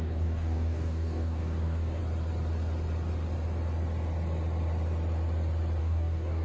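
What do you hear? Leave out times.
Piper Cherokee 140's four-cylinder engine and propeller at takeoff power, heard inside the cabin as a loud, steady drone through the takeoff roll and climb-out.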